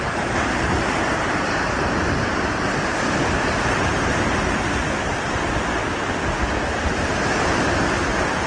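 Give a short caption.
Lake waves breaking steadily on the shore, a continuous surf wash that swells and eases slowly, with wind on the microphone adding a low rumble.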